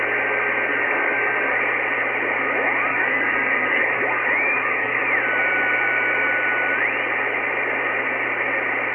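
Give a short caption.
Icom IC-R8500 communications receiver in upper-sideband mode hissing with band noise as it is tuned slowly across the 2 m satellite downlink. Thin whistling tones glide up and down through the hiss and hold steady for a moment as signals are tuned across.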